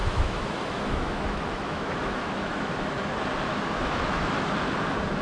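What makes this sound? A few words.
wind noise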